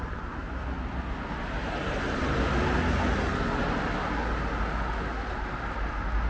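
Road traffic noise, growing steadily louder as a vehicle approaches.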